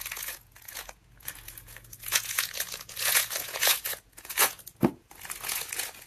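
Clear plastic wrapper crinkling and tearing as it is peeled off a roll of washi tape, in irregular crackly bursts that are loudest in the middle.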